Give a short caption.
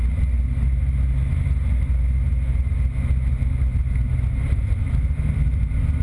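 Nissan 200SX drift car's engine heard from inside the cabin, its revs climbing and dropping again and again as the driver works the throttle and gears through drifts.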